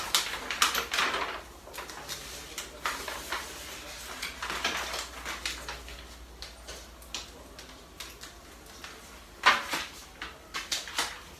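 A large sheet of paper rustling and crackling as it is unfolded and pressed flat against a wall, with scattered taps and clicks from handling; one sharp click about nine and a half seconds in is the loudest.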